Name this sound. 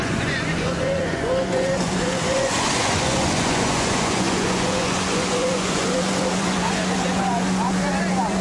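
fishermen chanting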